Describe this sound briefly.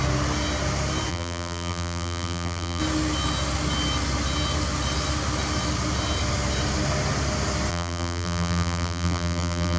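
Diesel engines of a CAT 305.5E2 mini excavator and a dump truck running steadily.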